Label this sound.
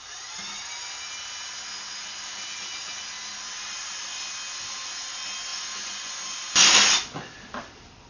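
drill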